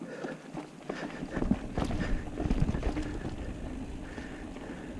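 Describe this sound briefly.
Mountain bike ridden fast down a dirt singletrack: a rumble of wind and tyres on dirt, with scattered knocks and rattles from the bike over bumps.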